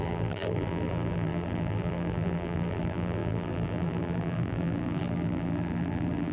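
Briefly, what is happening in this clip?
The 5 hp electric blower of a Wurlitzer theatre organ starting up on its new starter: a couple of clicks.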